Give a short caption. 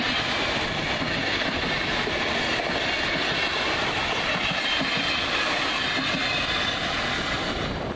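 Intercity passenger train hauled by an electric locomotive passing at speed: a steady loud rush of wheel and rail noise as the coaches go by.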